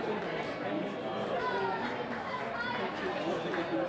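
Indistinct chatter of several people talking at once, with no single voice clear.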